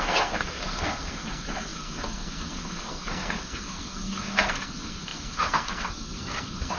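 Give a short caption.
Hands washing and scrubbing in a plastic basin of water, with irregular small splashes and rubbing sounds.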